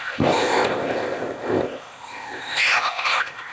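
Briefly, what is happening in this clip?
Brushless electric RC truck driving over dirt jumps: bursts of motor and drivetrain whine as the throttle is worked.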